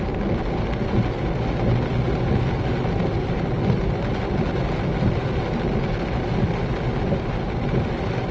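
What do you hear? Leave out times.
Rain falling on a moving car's windscreen and roof, with tyres hissing on the wet road, heard inside the cabin. It is steady.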